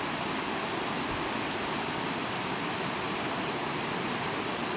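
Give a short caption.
Rain-swollen mountain river rushing fast, with a small cascade pouring over rocks into it: a steady, even rush of water.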